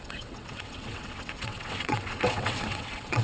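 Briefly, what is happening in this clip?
Mountain bike riding down a dirt forest trail, heard from a handlebar-mounted camera: steady tyre and rolling noise with three sharp knocks as the bike jolts over the trail.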